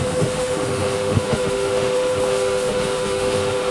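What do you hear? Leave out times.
A boat motor running with a steady two-note hum, over an uneven low rumble.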